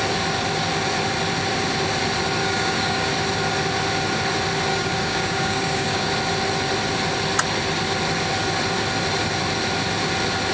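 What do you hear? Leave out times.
Cab of G class diesel-electric locomotive G514 under way: a steady engine drone with a few held tones.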